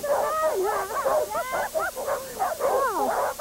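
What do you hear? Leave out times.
A team of harnessed sled dogs barking, yelping and whining all together without a break, many voices overlapping into a continuous din, the typical clamour of a hitched team waiting to run.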